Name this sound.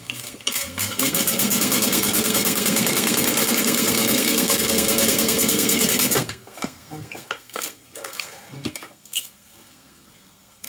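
sewing machine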